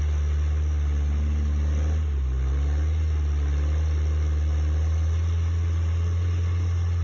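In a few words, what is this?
buggy engine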